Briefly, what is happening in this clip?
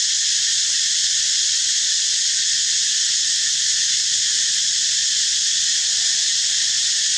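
Dense chorus of forest insects: a loud, steady high-pitched hiss that doesn't change.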